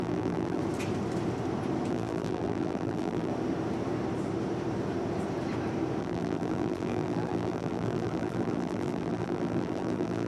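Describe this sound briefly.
Steady cabin noise of a Boeing 787-9 airliner in flight: an even, unbroken low drone, with a few faint clicks here and there.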